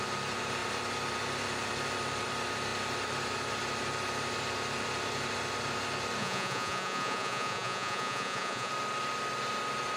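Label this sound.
milling machine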